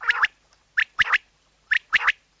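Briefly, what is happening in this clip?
Common quail calling over and over in quick clusters of short, sharp notes with brief gaps between them.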